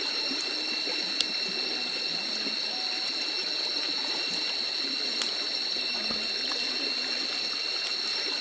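Water trickling and flowing steadily, under an unbroken high-pitched ringing tone, with a couple of faint sharp clicks.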